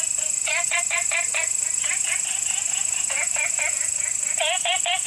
青蛙阿婆家, Taomi Ln., Puli Township - Frog and Insect
In the bush, Frog calls, Insect sounds
Zoom H2n MS+XY